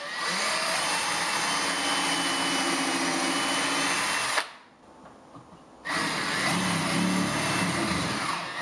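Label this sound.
drill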